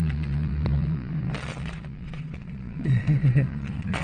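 A pickup truck's engine idling steadily, heard from inside the cab, with paper bag rustling as food is unpacked. A short murmur of voice comes about three seconds in.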